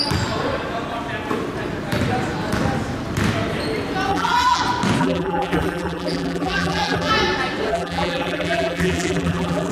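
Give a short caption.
Basketball bouncing and sharp knocks on a hardwood gym floor during play, with players' and spectators' voices echoing in the hall.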